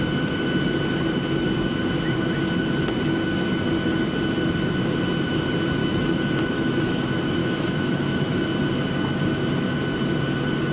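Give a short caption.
Boeing 737-800's CFM56 jet engines running at taxi idle, heard inside the cabin as steady engine noise with constant whining tones.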